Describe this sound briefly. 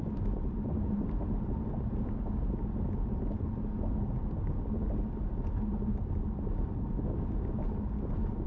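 A car cruising steadily, heard from inside the cabin: an even low drone of tyres on the road and the engine, with a steady hum underneath.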